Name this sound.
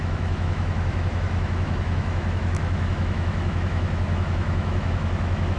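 diesel locomotive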